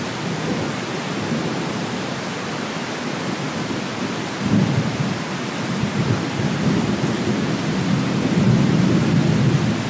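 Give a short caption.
Thunderstorm: steady rain with thunder rumbling.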